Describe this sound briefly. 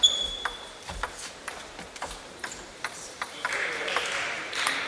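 Table tennis rally: a celluloid ball clicking off the bats and the table.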